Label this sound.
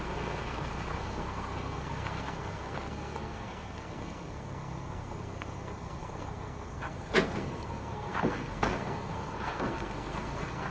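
truck engine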